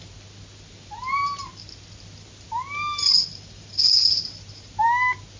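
Domestic cat meowing three times, short calls that rise and fall in pitch. Two sharp metallic clicks come between the second and third meows.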